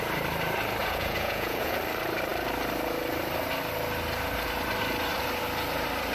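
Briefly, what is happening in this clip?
Air ambulance helicopter running loud and steady through lift-off from the helipad, with rotor noise from hover into a climb that passes overhead.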